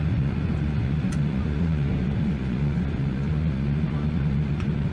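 Steady cabin noise of an Airbus A380 in flight: a constant low drone of engines and airflow.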